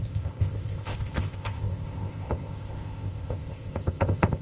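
Blue shop towel wiping a plastic headlight lens with mineral spirits to strip oils before clear coat: soft rubbing with scattered light clicks, ending in a quick run of ticks. A steady low hum sits underneath.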